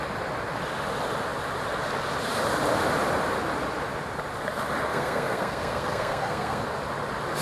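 Ocean surf washing onto the beach, with wind on the microphone; the wash swells about two and a half seconds in.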